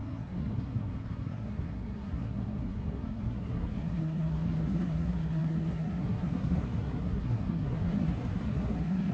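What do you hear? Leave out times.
1957 Chevrolet Task Force 3800 truck running down the road, its engine and drivetrain heard from behind the wheel.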